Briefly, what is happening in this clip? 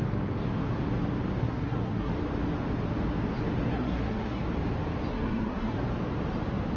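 City street traffic.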